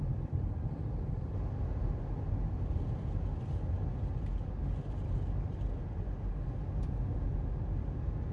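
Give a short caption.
A car driving at steady cruising speed, heard from inside the cabin: a steady low rumble of tyre and engine noise.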